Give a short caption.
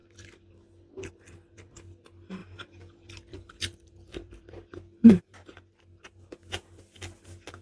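Close-miked chewing of a mouthful of food.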